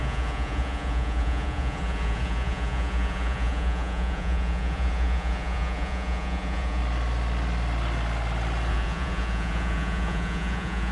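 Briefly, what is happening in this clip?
Yanmar compact diesel tractor engine running steadily, its low note shifting a few times as it works.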